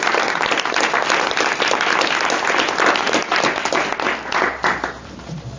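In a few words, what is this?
applause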